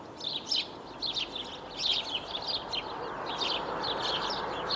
Lisburn, Reino Unido - Derriaghy Dawn-03
Field Recordings taken during the sunrising of June the 22nd on a rural area around Derriaghy, Northern Ireland
Zoom H2n on XY